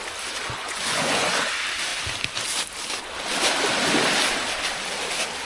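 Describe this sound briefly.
Small waves washing onto a pebble beach.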